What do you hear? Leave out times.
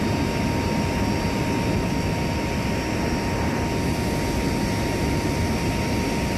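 Aircraft engines and propellers droning steadily, heard aboard the aircraft carrying the camera, with a constant high tone running through the noise.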